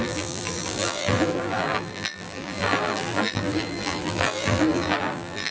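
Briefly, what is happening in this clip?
Lids being put onto glass jars: repeated, irregular clinks and knocks of lid on glass over a steady hiss.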